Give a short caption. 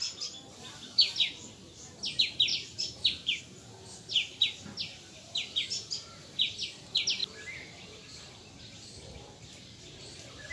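Small birds chirping in quick series of short, high notes.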